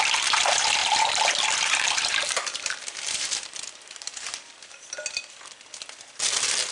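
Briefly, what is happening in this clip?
Thick soup-and-broth mixture pouring from a glass measuring cup into a plastic oven cooking bag over a roast and vegetables.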